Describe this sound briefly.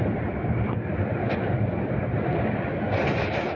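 LVS-86K articulated tram running along its track at speed: a steady rumble of wheels and running gear, heard through an open window vent.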